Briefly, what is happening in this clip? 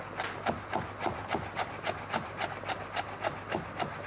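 Chef's knife finely dicing a red onion on a wooden cutting board.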